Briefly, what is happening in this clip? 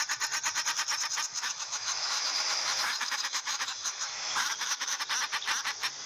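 Common shelduck calling: rapid, harsh cackling packed closely together, with a few short whistled notes mixed in.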